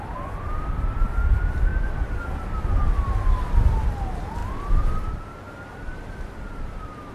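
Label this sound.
siren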